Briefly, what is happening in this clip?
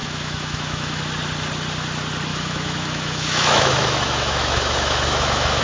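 Floatplane engine running with its MT composite propeller.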